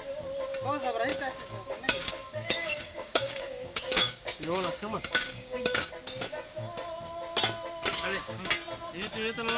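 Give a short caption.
Food sizzling in a metal pan set on hot coals, with repeated sharp clicks and scrapes of a utensil against the pan as it is stirred.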